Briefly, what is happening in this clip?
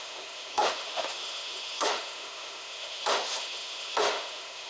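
Palm frond stalks being chopped with a blade.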